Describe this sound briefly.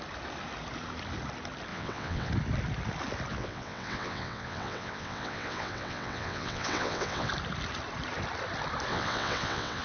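Small waves lapping and washing against a rocky shoreline, a steady rush of water that swells louder now and then.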